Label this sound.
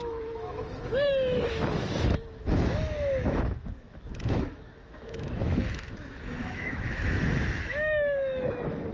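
child voice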